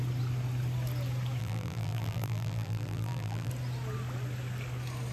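Steady rush of running water over a constant low hum, with no break or change.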